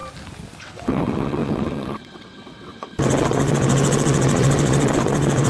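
Helicopter cabin noise: a loud, steady drone of engine and rotor with a strong low hum, starting abruptly about three seconds in. Before it there are quieter outdoor sounds, with a short burst of noise about a second in.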